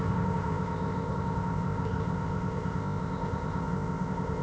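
A steady hum with several constant tones underneath, unchanging throughout.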